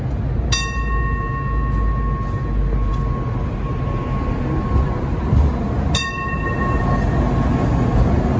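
MTR Light Rail Phase I car moving off from the platform, its motors and wheels giving a steady low rumble. The car's warning gong sounds twice, about five seconds apart, and each strike rings on for several seconds as it fades.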